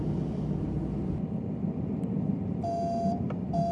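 A car's steady road and engine rumble heard from inside the cabin while driving. Near the end come two short beeps, the first about half a second long and the second shorter.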